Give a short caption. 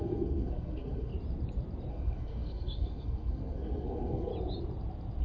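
Wild birds calling: scattered short, high chirps and repeated lower, harsher calls over a steady low rumble.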